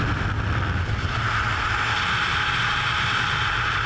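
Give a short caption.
Skydiving freefall wind rushing and buffeting across a helmet-mounted camera's microphone, loud and steady.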